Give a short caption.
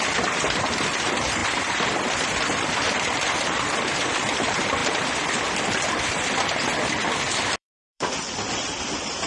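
Hail mixed with heavy rain pelting down: a dense, steady clatter of many small impacts over a loud hiss.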